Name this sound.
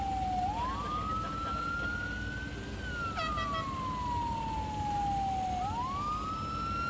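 siren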